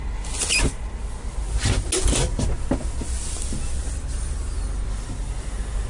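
Motorhome refrigerator and freezer compartment doors being shut by hand: a click just under a second in, then two sharp clacks a little after two seconds as the door latches.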